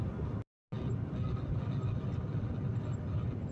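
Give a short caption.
Semi-truck cab at highway speed: a steady low rumble of engine and road noise.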